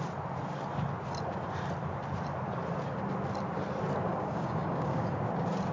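Footsteps walking through pasture grass: a steady soft rustle with a few light ticks scattered through it.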